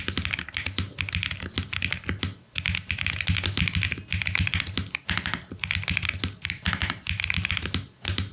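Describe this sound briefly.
Fast typing on a LEOBOG K81 mechanical keyboard fitted with stock LEOBOG Ice Crystal linear switches and PBT keycaps, gasket-mounted with a polycarbonate plate and Poron foam dampening. A steady stream of keystrokes with a few brief pauses.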